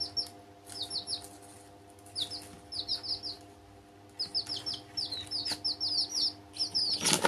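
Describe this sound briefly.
Baby chicks peeping.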